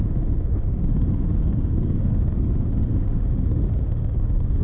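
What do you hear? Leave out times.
Paramotor engine and propeller running steadily in flight, with wind buffeting the microphone.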